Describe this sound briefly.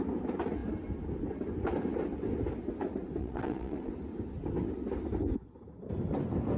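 Countless distant New Year fireworks and firecrackers going off at once across a city: a continuous rumbling crackle.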